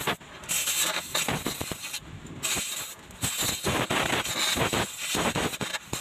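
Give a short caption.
Electric arc welder tacking a sheet-steel patch panel into a car's floor pan.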